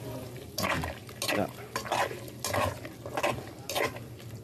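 Hand mixing raw pork pieces in a metal pot of liquid marinade: repeated wet squelching and sloshing strokes, about one every two-thirds of a second.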